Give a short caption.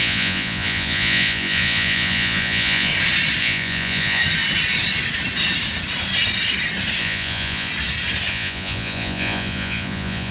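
Freight cars of a mixed freight train rolling past: a steady low rumble of steel wheels on rail.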